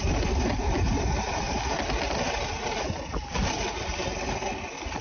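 Wind buffeting the microphone and rattling from riding fast over a bumpy dirt trail, a steady rumble with a few sharp knocks.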